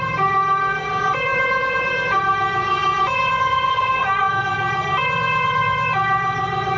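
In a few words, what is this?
siren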